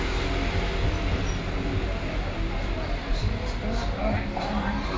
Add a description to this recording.
Walking through the old neighborhoods, Market, Fair, The crowd gathered on the street, Voice chat, Traffic Sound, Binaural recording, Zoom H6+ Soundman OKM II